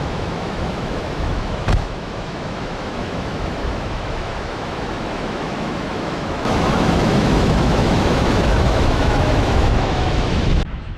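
Steady rushing of river rapids, getting louder for a few seconds past the middle and dropping off suddenly near the end. A single sharp knock comes about one and a half seconds in.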